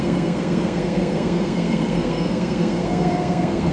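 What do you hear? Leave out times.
Steady drone of an Airbus A320-214 and its ground equipment at the gate.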